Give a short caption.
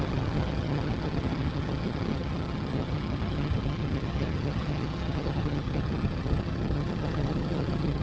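A motorcycle engine running with heavy wind rush on the rider-mounted camera as the bike cruises.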